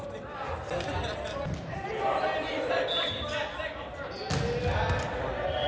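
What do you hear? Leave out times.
Indoor volleyball play in an echoing gymnasium: the ball is struck and bounces in sharp, separate thuds, with players' shouts and chatter around them.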